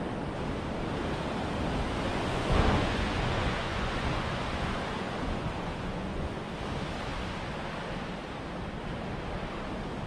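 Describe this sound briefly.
Sea waves washing against the shore rocks, with wind buffeting the microphone.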